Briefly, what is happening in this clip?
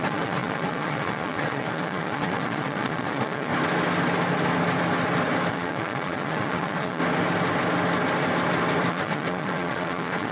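Diesel engine of a Volvo A30C articulated dump truck idling steadily, heard from inside its cab as an even hum.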